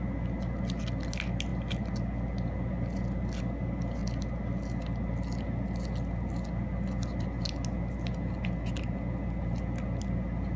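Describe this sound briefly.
A small paper packet being handled and emptied over a pretzel on a paper plate: scattered soft crinkles and ticks.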